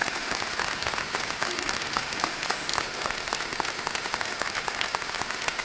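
Audience and choir applauding: many hands clapping densely and unevenly, without a break.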